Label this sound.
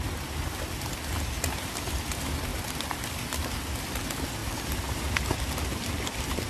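outdoor ambience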